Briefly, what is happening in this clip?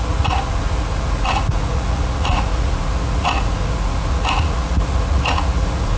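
A clock ticking steadily and faintly, with a few soft low knocks now and then.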